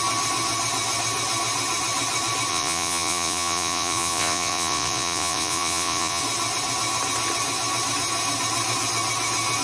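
KitchenAid Artisan stand mixer running steadily, its beater turning through thick cream cheese and cookie butter frosting in a stainless steel bowl. A single sharp click shortly before the end.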